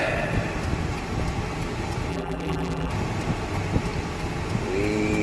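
Steady road noise inside a moving vehicle's cabin. Near the end an Amazon parrot calls, holding a low note and then sweeping sharply up into a high whistle.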